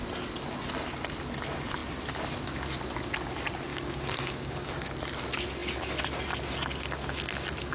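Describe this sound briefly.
Minipig grazing, tearing off and chewing grass: irregular crisp clicks and crunches.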